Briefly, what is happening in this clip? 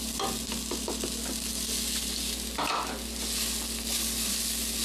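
Hydrated soy mince frying in a pan with a steady sizzle, being stirred, with several sharp knocks of the utensil against the pan.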